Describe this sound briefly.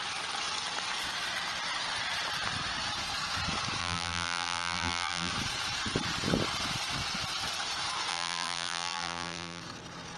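Small model locomotive running along metal garden-railway track, with a steady whirring rattle from its mechanism and wheels on the rails.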